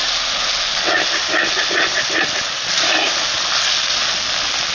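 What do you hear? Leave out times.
Food sizzling in hot oil in a pan while it is stirred.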